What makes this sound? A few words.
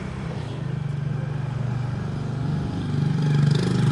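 vehicle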